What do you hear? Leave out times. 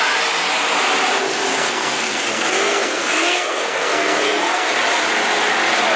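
A pack of dirt-track stock cars racing, their engines revving up and down as they run the oval.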